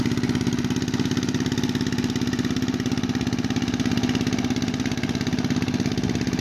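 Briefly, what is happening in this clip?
Engine of a two-wheel hand tractor (mud boat tiller) running steadily as it hauls its cage wheels through a flooded rice paddy.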